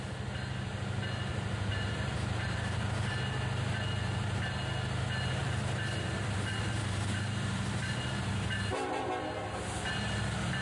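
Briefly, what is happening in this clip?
Freight train led by two EMD SD70ACe diesel locomotives approaching, their engines making a deep steady drone, with the horn sounding.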